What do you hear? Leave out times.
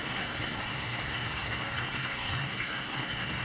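Steady morning nature ambience: an even, unbroken high-pitched drone over a wash of noise like flowing water, with a few faint bird chirps.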